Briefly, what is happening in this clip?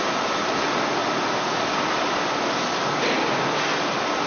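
Steady, loud machine noise of a 5-gallon water-bottle bottling line with its robotic loader running.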